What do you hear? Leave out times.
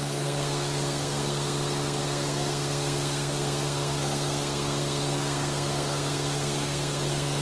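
Stargate S6 automatic rollover car wash running: a steady hiss of water spray over the machine's steady electric hum.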